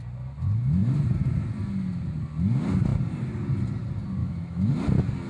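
Bentley Continental GT's twin-turbo W12 engine, breathing through a Fabspeed Maxflo exhaust, revved three times about two seconds apart. Each rev climbs quickly and drops back to idle, and the third is the loudest.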